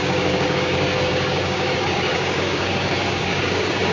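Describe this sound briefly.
Band sawmill running steadily as its blade saws lengthwise through a large albasia (sengon) log.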